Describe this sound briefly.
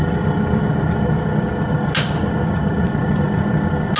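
Homemade spin-art machine running: a steady motor hum, with about six sharp clicks as control switches are pressed and stretches of hiss that start and stop.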